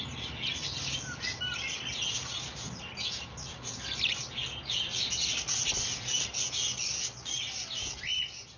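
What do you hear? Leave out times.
Budgerigars chattering and chirping in rapid, overlapping calls.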